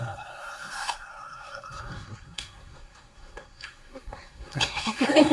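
A rooster crowing once: one long held call that drops in pitch as it ends. About four and a half seconds in, people break into loud laughter.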